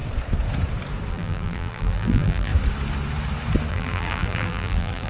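Wind buffeting the microphone: an uneven low rumble that rises and falls in gusts, with a few faint clicks.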